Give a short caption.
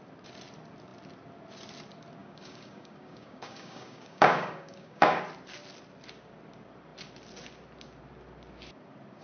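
Disposable plastic gloves and baking paper crinkling and rustling while a metal cake tin of set jelly is handled.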